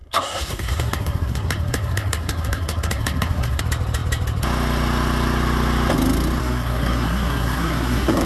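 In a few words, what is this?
tractor engine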